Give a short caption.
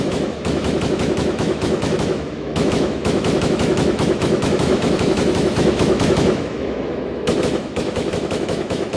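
Staged machine-gun fire in long rapid bursts for a battle scene.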